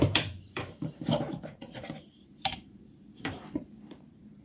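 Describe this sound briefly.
Blum Movento drawer runner and Tip-On unit being handled by hand.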